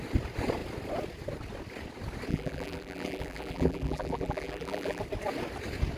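Wind buffeting the microphone in uneven gusts, over sea washing against the rocks.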